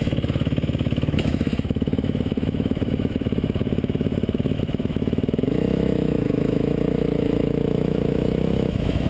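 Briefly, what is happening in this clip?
Dirt bike engine running as the bike is ridden over desert ground.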